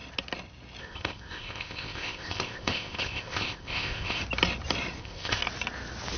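Hand hoe scraping and chopping through dry, crusted soil in quick, irregular strokes, with many short clicks and scrapes and a louder hissing scrape near the end.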